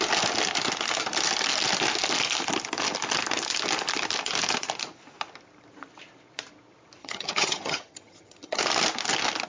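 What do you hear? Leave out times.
Cereal box and its plastic inner bag being handled and opened.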